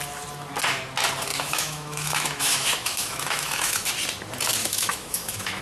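Scissors cutting through sheets of coloured paper: an irregular series of sharp snips.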